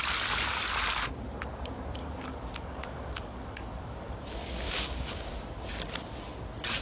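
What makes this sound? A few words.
pouring water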